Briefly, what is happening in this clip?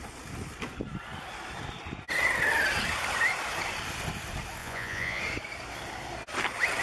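Electric 1/8-scale RC buggy's motor and drivetrain whining as it drives over the whoops, the pitch rising and falling with the throttle.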